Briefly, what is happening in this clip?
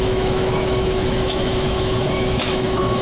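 Catalytic-converter shell CNC servo spinning and reducing machine running with a steady hum. Three sharp clicks come from its tooling and loading slide as they move into position.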